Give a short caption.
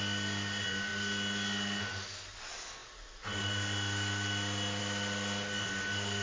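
Seco High Feed 6 indexable face mill side milling an alloy steel block at 1010 rpm: a steady, loud machining hum with a high whine of overtones.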